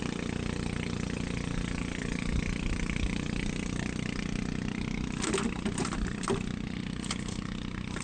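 Small engine running steadily at an even speed, with a handful of sharp clicks or knocks in the second half.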